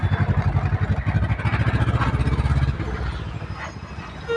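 Motor vehicle engine running with a rapid low pulsing, heard from inside a small goods vehicle's cab in city traffic; the rumble eases after about three seconds. A vehicle horn beeps once, briefly, near the end.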